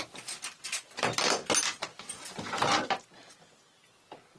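Wrench turning a nut off a chain plate bolt: rapid clicking and metal rattling in two spells, the second shorter, as the nut is worked loose and comes off.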